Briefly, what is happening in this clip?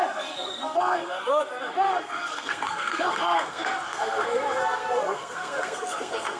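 Several voices shouting and calling out over one another at a youth football match, short high calls rising and falling in pitch.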